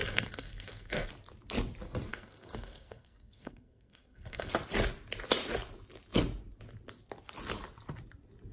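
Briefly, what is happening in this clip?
Hands squeezing and kneading glossy slime mixed with foam beads: irregular runs of small wet clicks and pops as the slime is pressed and folded, falling briefly quiet a few times.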